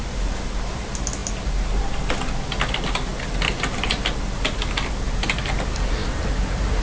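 Typing on a computer keyboard: irregular light key clicks in short runs, over a low steady hum.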